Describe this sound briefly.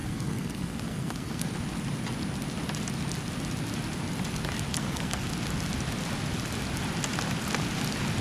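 Thunderstorm rain falling steadily, with scattered sharp taps.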